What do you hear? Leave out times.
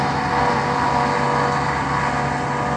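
JF 1000 tractor-driven forage harvester cutting and chopping standing oats for silage, with the tractor engine running steadily under load.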